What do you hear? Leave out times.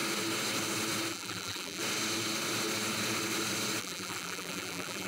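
Steady hiss of a hot air rework station blowing on a circuit board while a micro-BGA chip is heated to lift it off.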